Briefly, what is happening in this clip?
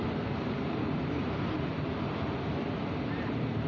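Minibus engine running and road noise heard from inside the cabin as it drives through traffic: a steady low drone with shifting engine hum.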